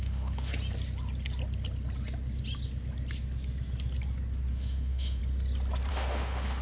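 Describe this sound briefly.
Muffled pool water heard underwater.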